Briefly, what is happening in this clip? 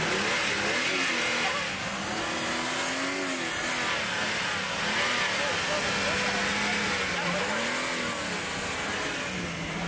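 Nissan R32 Skyline's inline-six engine running with rice and soy sauce poured into its oil.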